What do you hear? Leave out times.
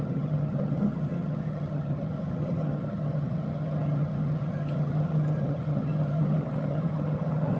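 JR West 221 series electric multiple unit running at speed: a steady rumble of wheels and running gear with a faint steady tone from the motors and gears, and a few sharp clicks along the way.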